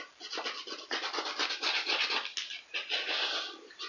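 A coin scratching the coating off a lottery scratch-off ticket in quick, repeated rasping strokes, fairly quiet.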